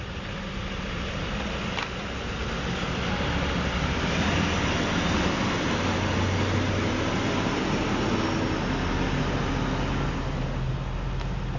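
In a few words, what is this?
diesel truck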